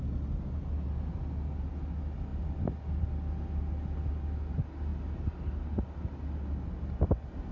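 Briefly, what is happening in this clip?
Steady road and engine noise inside a moving car.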